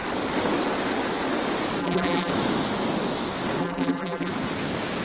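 Steady radio static hiss played back from a reel-to-reel tape recorder: the recorded noise from a radio antenna that is the sound of the cosmic microwave background.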